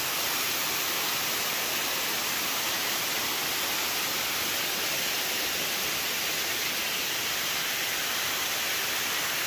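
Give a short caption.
Waterfall.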